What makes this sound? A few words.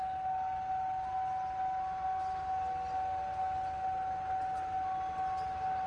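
level crossing alarm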